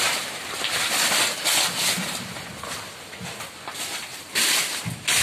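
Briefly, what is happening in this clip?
Irregular rustling and crunching of dry leaf litter and banana leaves, as someone walks through the plantation with the camera.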